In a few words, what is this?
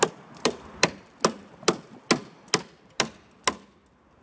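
car body panel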